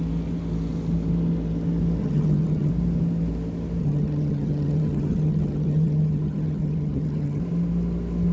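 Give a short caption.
Jet ski engine running steadily at low speed: an even drone with no change in pitch.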